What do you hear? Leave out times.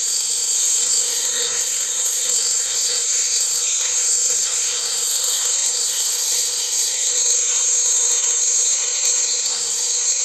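Handheld electric grinders cutting into carved stone: a steady high whine that wavers slightly in pitch, over a dense grinding hiss.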